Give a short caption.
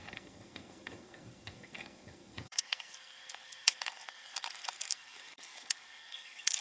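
Scattered light clicks and taps of hand work: a small screwdriver and stripped wire ends being worked into screw terminals, and plastic LED controller cases being handled.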